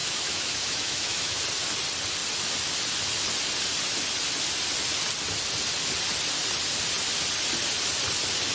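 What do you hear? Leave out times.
Heavy rain pouring steadily onto banana plants and tree leaves, an even, unbroken hiss.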